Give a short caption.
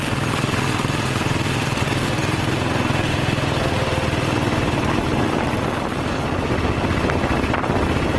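Royal Enfield single-cylinder motorcycle engine running steadily while riding at road speed, with wind rushing over the microphone.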